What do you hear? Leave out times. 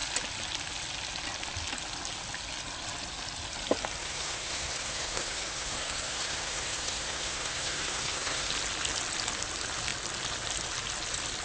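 Chicken pieces deep-frying in oil in a black iron pan over a wood fire: a steady sizzle with small scattered crackles.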